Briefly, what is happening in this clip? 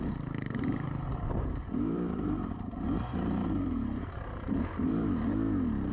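Beta Xtrainer 300 two-stroke enduro motorcycle engine running under load.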